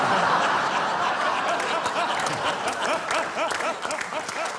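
Studio audience laughing loudly and at length after a punchline, with scattered clapping joining in about two seconds in.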